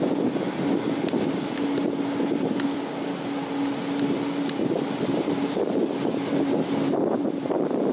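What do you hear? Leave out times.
Mitsubishi MU-2B-40's twin Garrett TPE331 turboprop engines running at taxi power: a steady turbine and propeller drone with a hum that fades in and out as the aircraft taxis.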